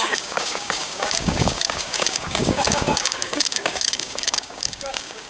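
Laughter trailing off, then irregular crackling and clicking with two short low rumbles.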